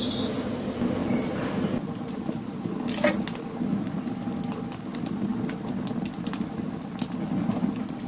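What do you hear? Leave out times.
Shrill, cricket-like chirring.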